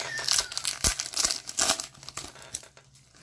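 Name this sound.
card pack wrapper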